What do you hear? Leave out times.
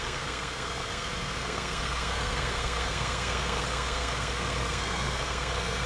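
Stovetop kettle heating toward the boil: a steady hiss over a deep hum.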